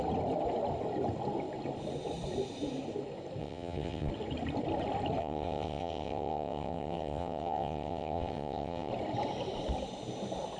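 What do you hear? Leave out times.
Underwater scuba sounds.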